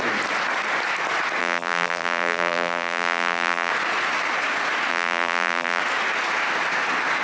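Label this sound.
applause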